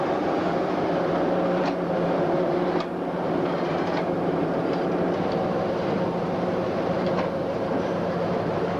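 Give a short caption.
ST44 (M62) diesel locomotive's two-stroke V12 engine running steadily, a continuous low drone, with a few sharp clicks along the way.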